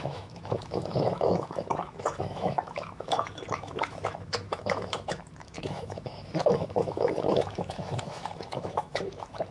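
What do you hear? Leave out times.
French bulldog eating soft food from chopsticks: irregular wet chewing, biting and lip-smacking.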